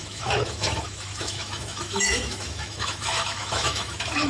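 Dishes and utensils being washed by hand, knocking and clinking against each other and the sink. There are a few separate clinks, and the loudest, about halfway through, rings briefly.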